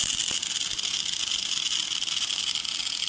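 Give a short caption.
Automatic arc welding along the seam of a steel light pole: a steady crackling hiss from the welding arc, with spatter crackle.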